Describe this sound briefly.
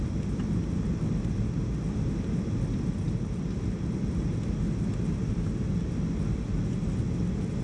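Steady cabin noise inside a Boeing 737-800 airliner during descent: its CFM56-7B jet engines and the rushing airflow heard through the fuselage as a loud, even, low rumble.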